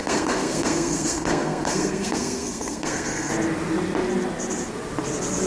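Chalk writing on a chalkboard: light scratching strokes with a string of sharp taps as the chalk meets the board, the taps coming more often in the first half.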